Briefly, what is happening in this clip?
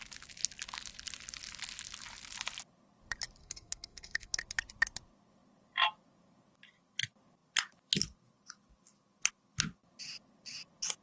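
Close-miked handling sounds of small cosmetic containers: a string of separate clicks, taps and scrapes from a glass beaker and a plastic lipstick tube being handled and set down.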